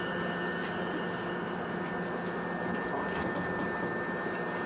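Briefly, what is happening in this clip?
Heard from inside a JR East E233-series electric train as it slows to a stop.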